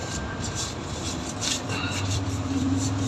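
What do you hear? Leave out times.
Gloved hands rubbing and wiping over freshly blacked-out tattooed skin: soft, irregular rubbing strokes.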